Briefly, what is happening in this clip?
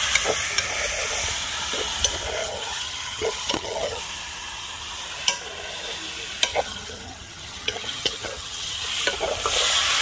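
Curry chicken back sizzling as it fries in hot oil in a metal pot, with a metal spoon scraping and clicking against the pot as it is stirred.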